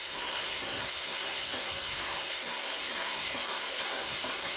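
Steam hissing steadily from the standing Peppercorn A1 Pacific steam locomotive 60163 Tornado, with a faint regular beat about twice a second beneath the hiss.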